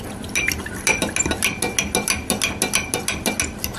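Metal fork stirring cornstarch and water in a small glass bowl, its tines clinking against the glass in quick, even strokes, about six a second, starting about half a second in.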